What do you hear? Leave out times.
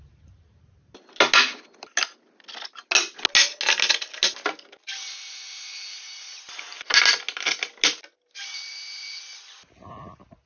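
Workshop tool sounds: first a run of sharp knocks and clicks of wood and clamp hardware being handled, with a few short stretches of hiss.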